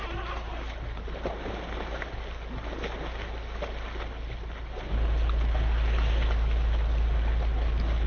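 Wind rumbling on the microphone with a steady rush, growing louder about four and a half seconds in, over light splashing of muddy water as elephants wade in the waterhole.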